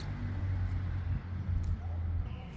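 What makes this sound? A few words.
vehicle engine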